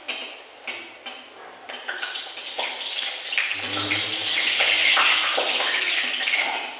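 Batter-coated eggplant slices (beguni) deep-frying in hot oil in a metal kadai, the sizzle growing louder from about one and a half seconds in. A flat metal spatula clicks and scrapes against the pan a few times as the slices are turned.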